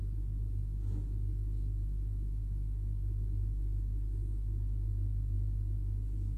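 A steady low hum, with a faint scrape about half a second in.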